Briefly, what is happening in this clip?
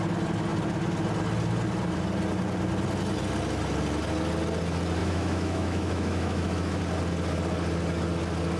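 Pitts biplane's piston engine and propeller, heard from inside the open cockpit, running steadily at low power on the ground.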